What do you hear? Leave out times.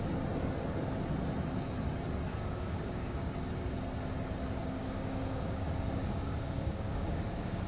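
Semi truck's MaxxForce 13 diesel engine running at low speed, heard from inside the cab as a steady drone.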